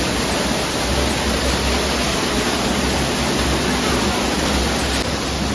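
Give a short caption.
Water rushing down a small waterfall in a rocky gorge, a steady, even hiss.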